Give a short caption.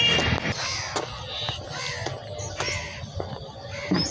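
Crows cawing repeatedly.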